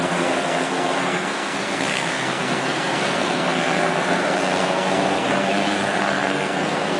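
A field of 125cc winged micro sprint cars racing together on a dirt oval, many small engines running hard at high revs at once in a loud, steady drone.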